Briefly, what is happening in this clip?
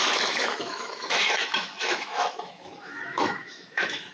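A steel spoon stirring thick, wet duck curry in a steel pot: a handful of irregular wet scrapes against the pot.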